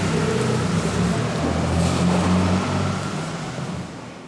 dessau - dessaucenter interior
shoping center, dessau, einkaufcenter, dessaucenter, innen, parkhaus, parking
29 October 2010, ~18:00